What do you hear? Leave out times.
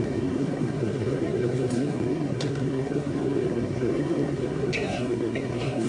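A metal spatula clinks and scrapes a few times against a wok of stir-fried watercress.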